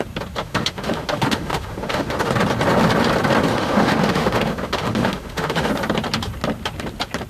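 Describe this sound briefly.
Raindrops pattering on a car's windshield and roof, heard from inside the parked car.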